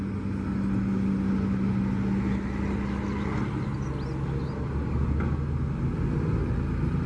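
Heavy diesel dump trucks running while tipping ore into railway wagons: a steady engine hum that fades about halfway through, over a continuous rumbling noise. It cuts off suddenly near the end.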